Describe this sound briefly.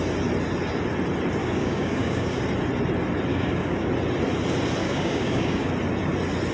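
Ship's engines and machinery running, a steady low drone with a constant hum.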